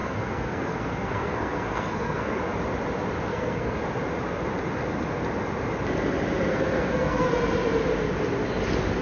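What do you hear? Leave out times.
Metro de Madrid 9000-series electric train pulling out of an underground station over a steady rumble.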